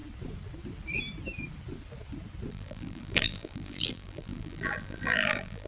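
A few faint bird chirps over a low steady rumble, with the rustle of a fabric backpack being handled and a sharp click a little past the middle.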